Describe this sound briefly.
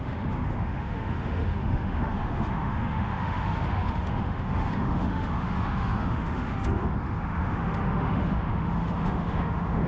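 Steady wind rumbling on the microphone.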